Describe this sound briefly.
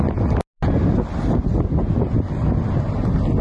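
Wind rumbling on the microphone over vehicle engine noise at a roadside, with voices in the background.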